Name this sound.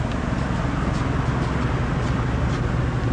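shop machinery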